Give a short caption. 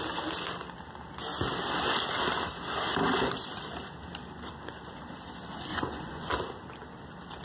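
Shredded paper and crumpled wrapper packing rustling and crackling as hands dig through a cardboard box, in irregular spurts with a few sharper crackles.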